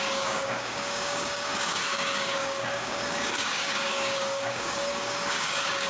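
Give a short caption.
Cordless stick vacuum running with a steady whine as its floor head is pushed over a shag rug.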